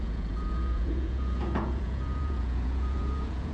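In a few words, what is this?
backup alarm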